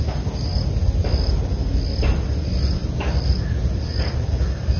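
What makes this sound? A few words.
cricket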